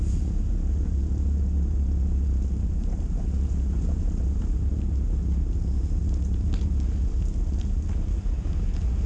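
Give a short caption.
Snowstorm wind buffeting the microphone of an action camera on a moving bicycle: a loud, steady low rumble.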